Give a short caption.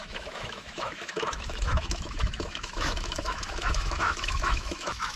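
Dog panting close by, with water splashing and scattered clicks and thumps of movement.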